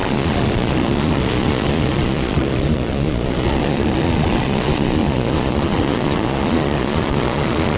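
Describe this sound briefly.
Ocean surf breaking on the beach in a steady wash, with wind buffeting the microphone.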